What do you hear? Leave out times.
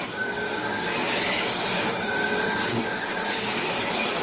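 Vacuum cleaner running while its hose nozzle is drawn over a cat's fur: a steady rushing noise with a short whistle several times.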